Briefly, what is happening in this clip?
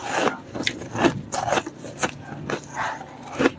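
Freezer frost being bitten and chewed right at the microphone.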